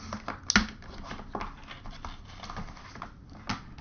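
A cardboard trading-card box being opened and its packaging handled: scattered clicks and light rustling, with a sharp snap about three-quarters of a second in and another near the end.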